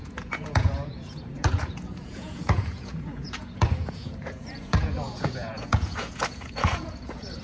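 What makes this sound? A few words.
basketball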